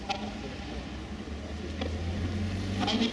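Porsche 917LH's air-cooled flat-12 engine running at low speed as the car rolls slowly, a low steady drone that swells about one and a half seconds in. Voices come in near the end.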